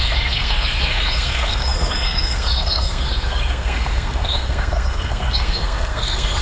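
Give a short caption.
Small birds chirping and singing in quick trills and falling notes, over a steady background hiss and low hum.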